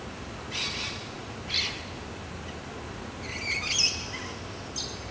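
Birds calling outdoors: two short calls about a second and two seconds in, a longer, louder warbling call with quick pitch changes around four seconds, and another short call near five seconds, over faint background hiss.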